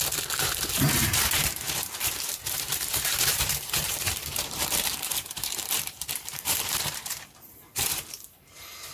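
A clear plastic parts bag crinkles and rustles in irregular crackles as a plastic sprue is handled and pulled out of it. It goes quiet for the last two seconds apart from one sharp click.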